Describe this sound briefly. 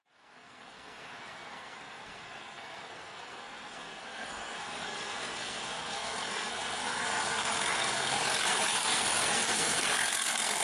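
Class 37 diesel locomotive passing close with its train.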